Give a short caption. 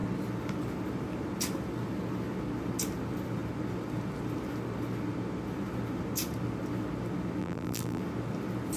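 A steady low hum, with a few faint, sharp clicks and ticks from eating with a spoon out of a foil tray.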